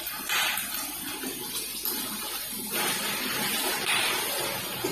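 Wooden spatula stirring chilli paneer in a metal kadai, knocking sharply against the pan twice, about half a second in and about four seconds in, with a few lighter taps and a faint sizzle from the pan on the flame.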